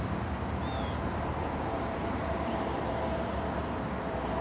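Small birds chirping a few times, short high calls, over a steady low rumble.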